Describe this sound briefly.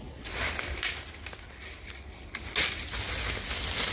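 Dry dead branches snapping and brush crackling as firewood is broken off and gathered: several sharp snaps.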